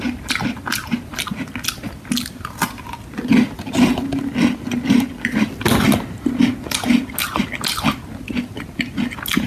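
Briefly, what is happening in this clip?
A person biting and chewing a Leibniz Black'n White cookie, a cocoa biscuit with a white chocolate coating. Quiet, irregular crunches and chewing sounds throughout.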